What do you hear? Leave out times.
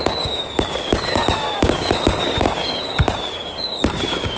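Consumer firework display: aerial shells and comets going off in quick succession with many sharp bangs, overlaid by short high whistles that fall in pitch.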